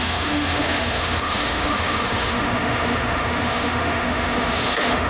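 Cloth rag rubbing Mylands friction polish onto a cocobolo piece spinning on a wood lathe, a rasping rub strongest for the first second and a half, then softer, over the lathe's steady hum. A sharp click comes about five seconds in.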